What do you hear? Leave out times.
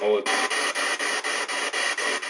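A steady hiss with a fast, regular pulse runs through.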